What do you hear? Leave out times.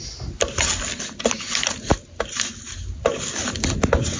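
A yellow block being grated by hand on a metal box grater.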